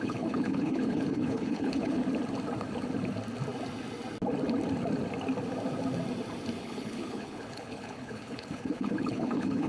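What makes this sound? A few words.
water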